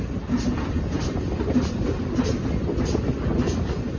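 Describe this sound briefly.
Heritage steam-hauled passenger train running steadily, heard from an open carriage window: a continuous low rumble of the train in motion with a regular run of sharp clicks as the wheels cross the rail joints.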